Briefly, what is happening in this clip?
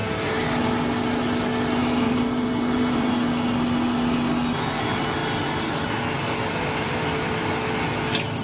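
Electric blower of a DIY coffee-roaster smoke-exhaust setup running steadily: a loud rush of moving air with a steady hum.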